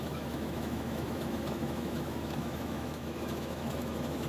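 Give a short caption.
Rice combine harvester running steadily: a constant engine drone with the clatter of its machinery, unchanging throughout.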